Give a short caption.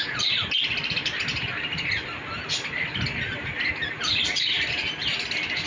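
A cage full of budgerigars chirping and chattering, many birds calling over one another without a break.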